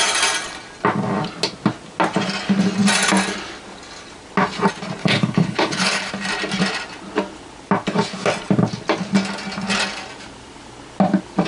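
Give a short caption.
Bridge pins being pried out of an acoustic guitar's bridge with a string tool and the old strings pulled out through the bridge holes: irregular small clicks and clinks, with short scraping rustles as the strings are drawn out.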